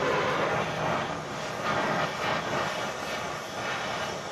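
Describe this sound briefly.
Oxy-fuel cutting-torch flame hissing steadily as it heats a quarter-inch round steel bar.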